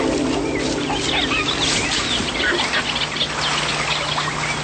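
Birds chirping and twittering in many short, quick calls, fairly faint, over a faint steady low hum.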